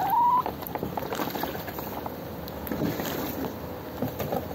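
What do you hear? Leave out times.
A hen and a Muscovy duck pecking at a halved fruit on dry ground: irregular soft pecking taps and nibbling.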